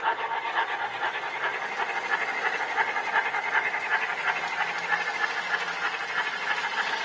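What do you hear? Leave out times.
MTH Rail King Pennsylvania Railroad B-6 0-6-0 switcher model steam locomotive running around the track, its Proto-Sound 2.0 sound system playing a steady, rapid steam chuff over the noise of the wheels rolling on the metal rails.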